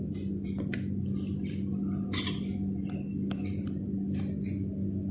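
A metal spoon scraping and clinking on a ceramic plate as soya-chunk filling is scooped out, in a series of short irregular clicks, loudest near the middle. A steady low hum runs underneath.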